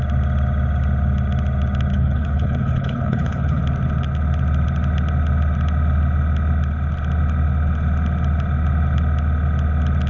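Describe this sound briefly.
Motorcycle engine running steadily at highway speed, its level dipping briefly a few times.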